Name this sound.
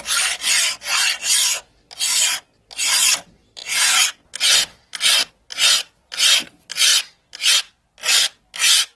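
hand file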